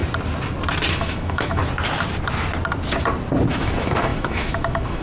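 Pages of an old 1940s newsprint magazine being handled and turned: soft dry paper rustling with scattered light crackles, the sharpest a little past four seconds in.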